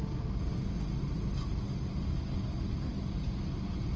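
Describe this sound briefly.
Steady low rumble inside the cabin of a Boeing 777-300 moving along the ground after landing.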